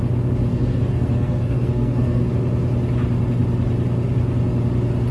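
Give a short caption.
Brastemp BWK14 14 kg top-load washing machine in its spin cycle, the basket of jeans spinning at a steady speed with a steady, even motor hum.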